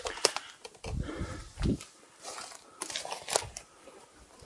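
Footsteps on the forest floor: intermittent crunching of dry leaves and twigs underfoot, with a few dull thumps.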